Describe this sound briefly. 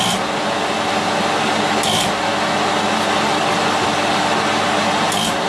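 Vacuum desoldering tool working on lithium-ion battery cell tags.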